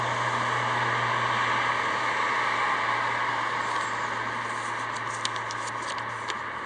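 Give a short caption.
Steady outdoor background noise, a low hum under an even hiss.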